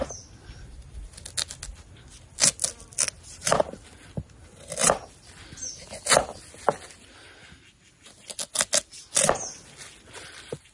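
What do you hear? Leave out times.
Kitchen knife slicing a raw sweet potato on a plastic cutting board.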